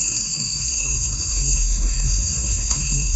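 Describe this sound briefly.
A steady night chorus of crickets and other insects, several high trilling pitches held without a break.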